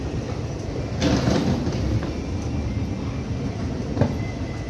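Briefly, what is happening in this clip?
Station up escalator running with a steady mechanical rumble.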